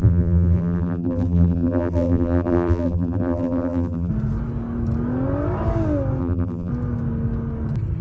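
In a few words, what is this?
car engine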